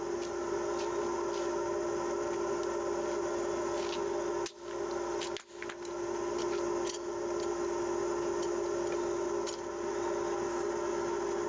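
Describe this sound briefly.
Air-fed gravity-cup paint spray gun hissing in bursts.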